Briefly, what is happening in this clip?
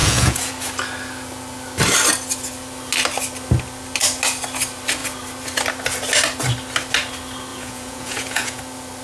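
Irregular plastic and metal clicks and knocks as D-cell batteries are loaded into the battery compartment of a Sony TC-D5 Pro II cassette recorder and the compartment cover is fitted and latched.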